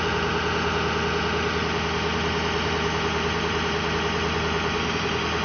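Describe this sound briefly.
Ford 6.0-litre V8 turbo diesel idling steadily, running the hydraulics of the Altec aerial boom as it swings and lowers the bucket.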